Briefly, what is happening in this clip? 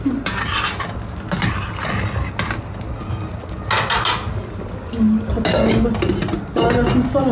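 Cooking clatter on a gas stove.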